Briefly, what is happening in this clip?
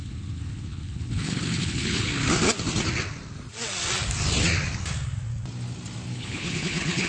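Polaris RMK Pro snowmobile's two-stroke engine revving up and down several times.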